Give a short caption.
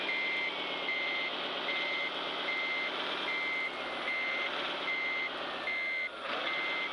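Sound module of an RC MAN dump truck.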